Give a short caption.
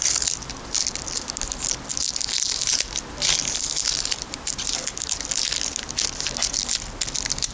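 Adhesive tape being peeled and unwrapped from the outer coil of a small power transformer: a run of irregular crackling and tearing.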